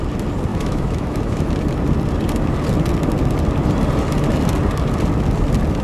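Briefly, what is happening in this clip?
Car driving, heard from inside the cabin.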